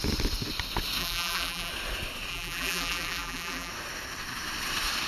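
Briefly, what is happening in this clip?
Weco 'Gold und Silber Regen' firework fountain.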